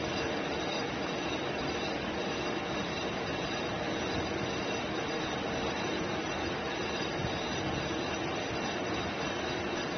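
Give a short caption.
C9372 brake drum and disc lathe running steadily while turning a brake disc as the tool post feeds the cutting tool across the disc face. A constant mechanical noise with several steady tones above it, unchanging throughout.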